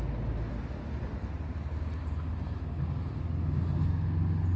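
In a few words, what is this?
road traffic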